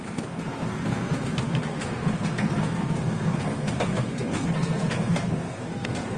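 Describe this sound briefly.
Ride on a 7¼-inch gauge miniature railway train pulled by a small diesel locomotive: a steady low engine drone, with the wheels clicking irregularly on the track.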